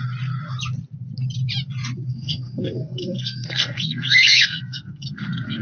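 Aviary birds, parrots among them, chirping and calling over and over, with one louder call about four and a half seconds in. A steady low hum runs underneath.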